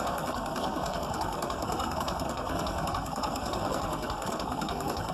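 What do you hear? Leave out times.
Tractor engine running steadily, driving a vegetable-washing trailer's rotating mesh drum through the PTO shaft while the drum turns in river water washing carrots, with a fast mechanical rattle.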